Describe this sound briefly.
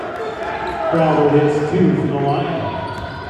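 Basketball bouncing on a hardwood gym floor under the echoing chatter of spectators and players in a large gym.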